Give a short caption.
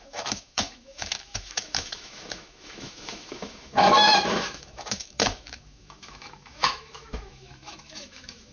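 Fingerboard tricks on a flat quarter pipe: repeated sharp clacks of the small deck popping and landing, with short rolls of its wheels between them.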